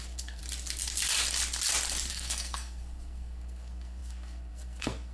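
A shiny trading-card pack wrapper being torn open and crinkled by hand, densest in the first three seconds. This is followed by quieter handling and one sharp tap near the end.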